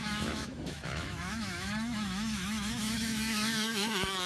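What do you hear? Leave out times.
Motocross dirt bike engines running hard on a dirt track, their pitch rising and falling as the riders work the throttle through turns and jumps.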